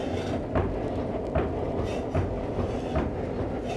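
Coal forge fire burning hard under its air blast: a steady low rumbling rush, with a regular knock a little more than once a second.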